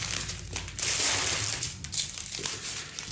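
Small plastic bags of diamond-painting drills crinkling and rustling as they are handled and sorted, irregularly, loudest about a second in.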